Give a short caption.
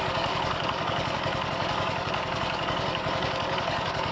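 Walking tractor's single-cylinder diesel engine running steadily with a rapid, even chugging.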